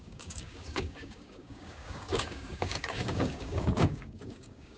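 Irregular knocks and thumps as a large fish is handled on a boat's deck, loudest a little past the middle, over a low steady rumble.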